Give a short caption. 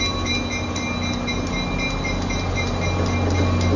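CTrail GP40-3H diesel locomotive rolling in at the head of a Shore Line East train.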